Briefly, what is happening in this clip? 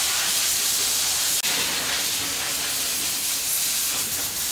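A few sharp clicks from a wrench on the wheel bolts.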